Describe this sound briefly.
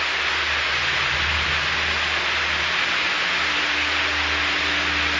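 Ground fireworks fountains hissing steadily as they spray sparks.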